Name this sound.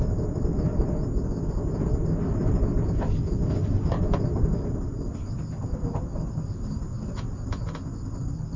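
cable car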